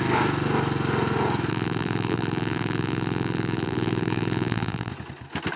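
Dirt bike engine idling steadily while the bike lies on its side after a crash, then slowing to separate chugs as it dies about four and a half seconds in.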